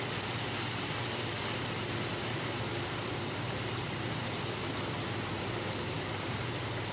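Steady drizzle falling, an even hiss with a few faint drop ticks.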